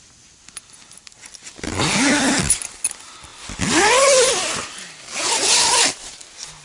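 Tent door zipper pulled by hand in three long strokes, each rising and then falling in pitch, with a few light clicks of handling before the first pull.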